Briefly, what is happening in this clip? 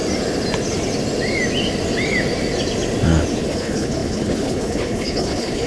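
Small birds chirping and singing in short, scattered phrases over a steady low outdoor rumble.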